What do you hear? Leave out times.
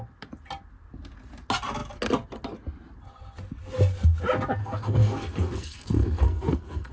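Old rubber membrane being worked out through the flange opening of a steel hydraulic accumulator tank.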